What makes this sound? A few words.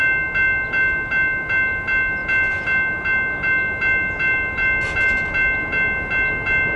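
crossing bell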